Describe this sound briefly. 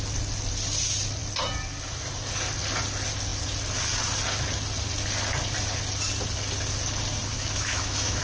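Chicken and kachnar curry cooking in a stainless steel pan on a gas hob, with a steady low hum underneath.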